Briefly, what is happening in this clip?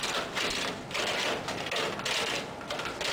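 Thin PVC ceiling tile crackling and clattering against the ceiling grid as it is pushed and shifted into place by hand, with irregular sharp taps.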